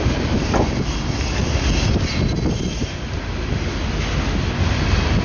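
Norfolk Southern diesel freight locomotive running close by: a loud, steady, low rumble.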